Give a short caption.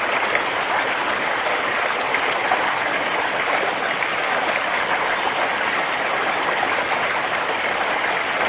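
Steady rush of running water from a nearby stream.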